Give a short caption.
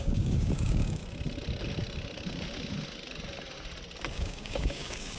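Cyclocross bike ridden over a dirt trail strewn with dry leaves: tyres rumbling and the bike rattling over bumps, with wind on the action camera's microphone. The noise comes in uneven surges with scattered knocks.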